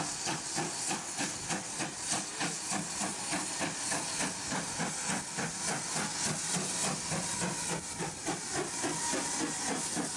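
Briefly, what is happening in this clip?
Steam locomotive 9681, a GWR pannier tank, working slowly with a ballast train: a steady hiss of steam under a regular chuffing exhaust beat that grows louder as it creeps up.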